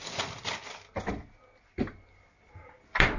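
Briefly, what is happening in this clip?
Food packages and containers being handled and put onto refrigerator shelves.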